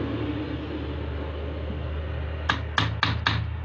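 Four sharp, quick clicks, about a quarter second apart, as a Maruti alternator's rear housing is handled and worked on, over a steady low hum.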